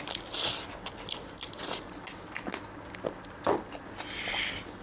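Close-up eating sounds: wet chewing and irregular mouth clicks and smacks, with fingers mixing rice and curry on steel plates, a few clicks louder than the rest.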